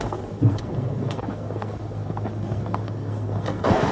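A faint, steady low hum with a few light clicks. Just before the end, wind noise on the microphone and the sea come in.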